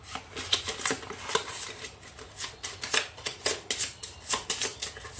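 Board-game cards and pieces being handled on a tabletop: a string of light, irregular clicks and taps with soft card slides.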